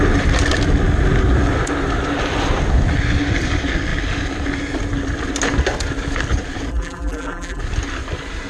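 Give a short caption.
Giant Talon mountain bike rolling over sandy dirt singletrack, with the tyres' steady rumble and knocks and rattles of the bike over bumps.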